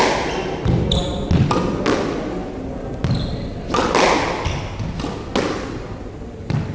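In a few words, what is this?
squash ball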